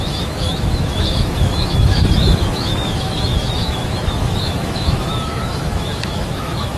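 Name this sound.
locomotive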